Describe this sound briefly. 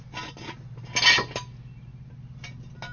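Steel jack stand scraping and clanking on concrete as it is set under the truck's frame.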